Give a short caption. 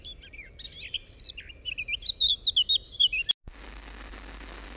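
A chorus of songbirds chirping and singing, many short high calls in quick succession.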